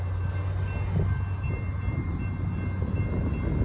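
Amtrak Texas Eagle passenger train approaching a grade crossing: a steady low rumble. Over it the crossing signal's bell rings as a few thin, steady high tones.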